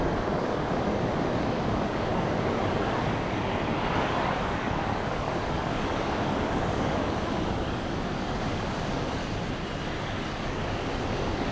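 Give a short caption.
Road noise from a car driving in city traffic.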